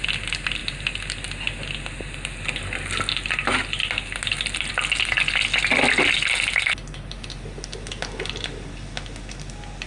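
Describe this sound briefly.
Chopped garlic sizzling in hot oil in a metal kadai, a steady hiss full of small pops.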